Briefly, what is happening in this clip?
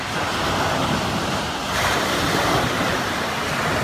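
Sea surf breaking and washing up a beach.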